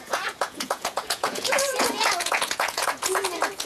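A small audience clapping, irregular hand claps with voices talking over them.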